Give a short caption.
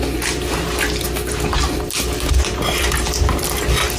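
Crunchy deep-fried egg rolls being bitten and chewed.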